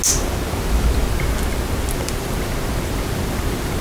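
Small plastic LEGO pieces being pressed and snapped together by hand: one short sharp click just after the start, then a couple of faint ticks over quiet room tone.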